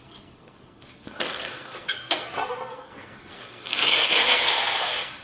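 Paper napkin rustling, then a man blowing his nose hard into the napkin for about a second near the end. His nose is running from the heat of the chile peppers.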